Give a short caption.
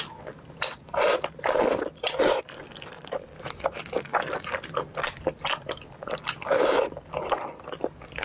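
Close-miked chewing of braised pork hock: a steady run of irregular wet mouth clicks and smacks as the meat and skin are bitten and chewed.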